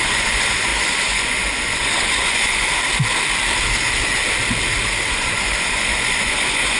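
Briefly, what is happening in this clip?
Rushing whitewater of a big rapid at high flow (3600 CFS), heard from a kayak running through it, with water splashing over the camera. Now and then a short, sharp knock.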